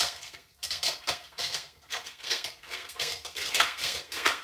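MoonRay S build platform being worked up and out through a tight hole in a plastic container lid: an irregular run of short plastic scrapes and clicks, about two or three a second. The hole is a tight fit for the platform.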